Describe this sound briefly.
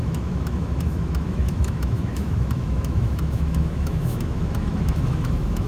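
Steady low rumble of a car's engine and tyres, heard from inside the cabin while driving slowly, with light scattered ticking over it.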